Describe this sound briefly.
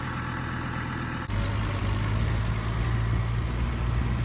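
Kubota tractor's diesel engine running steadily.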